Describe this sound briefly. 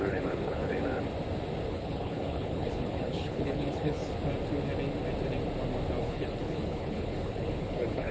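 Steady cockpit noise of an Airbus A330-300 in flight, a constant low rushing of airflow and engines, with indistinct voices over it several times.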